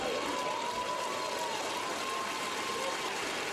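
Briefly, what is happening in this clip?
A large audience laughing together, holding at a steady level throughout, with a few individual voices standing out in the mass of laughter.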